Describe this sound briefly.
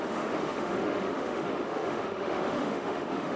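Moscow Metro 81-717/714 subway train running through a tunnel, heard from inside the carriage: a loud, steady rumble of wheels on rails.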